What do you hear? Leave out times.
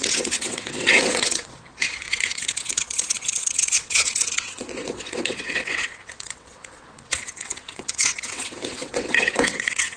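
Crisp crunching and crackling of bar soap scored into tiny cubes as a snap-off utility knife blade slices the cubes off.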